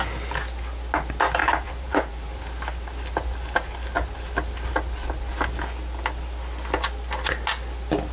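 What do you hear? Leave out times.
Irregular small clicks, taps and scrapes as a screwdriver works the screws on the hard plastic case of a Fluke 87 V multimeter and the meter is handled.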